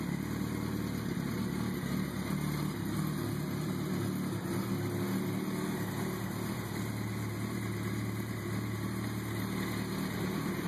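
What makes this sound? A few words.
motorcycle engine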